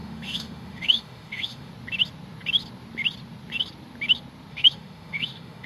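A man's voiced imitation of black-capped chickadee chirps, made with a whistle and a gargling uvula: a steady series of about eleven short, quickly rising chirps, about two a second.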